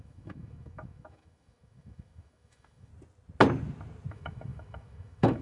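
A wooden swarm-trap box knocked down onto a beehive's wooden hive body: three sharp thumps, the first about three seconds in and the loudest, then two more close together near the end, after light taps and clicks of wood.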